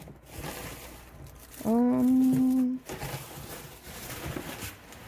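Paper rustling as items are lifted out of a package, with a woman's voice holding one steady hummed note for about a second near the middle.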